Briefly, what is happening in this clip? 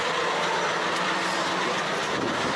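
Large farm tractor's diesel engine running steadily just after starting up.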